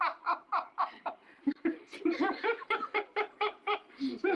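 Hearty human laughter: a rapid string of short 'ha-ha' pulses, about five a second, breaking off briefly about a second in and then starting up again.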